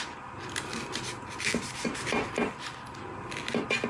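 Paring knife cutting into pineapple flesh on a cutting board: a handful of short, crisp cutting clicks in two small groups, about a second and a half apart.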